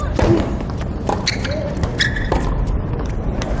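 Tennis ball struck hard with a racket on a serve about half a second in, with a short grunt, then two more racket hits as the point is played out, with a few short high squeaks between them.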